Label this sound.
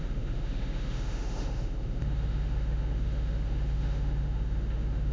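mechanical hum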